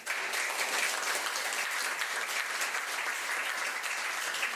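Audience applauding: dense, steady hand clapping that breaks out suddenly at the start.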